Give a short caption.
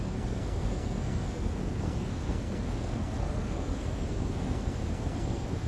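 Passenger ferry under way: a steady rush of wake water churning along the hull over a low engine rumble, with some wind on the microphone.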